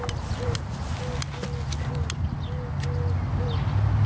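Long-nosed utility lighters clicking several times, sharp separate clicks, as they are triggered to light the corners of a newspaper kite. Underneath, a faint short note repeats about three times a second.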